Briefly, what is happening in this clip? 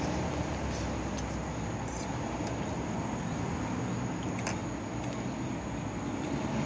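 Steady road-traffic noise of passing motor vehicles, with a low engine hum and a few light clicks.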